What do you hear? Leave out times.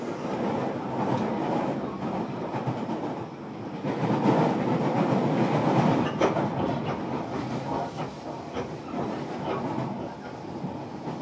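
Onboard running noise inside motor car MoHa 305-105 of a JR Kyushu 305 series electric train travelling between stations: a steady rumble of wheels on rail with clicks over the rail joints.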